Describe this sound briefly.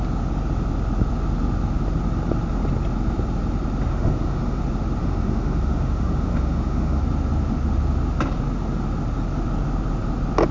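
Large crawler crane's diesel engine running steadily as a low drone.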